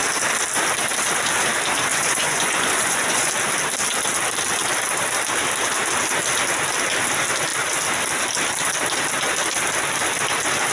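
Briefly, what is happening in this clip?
Heavy rain falling steadily on a corrugated sheet roof and dripping off its edge, with many small sharp drop impacts.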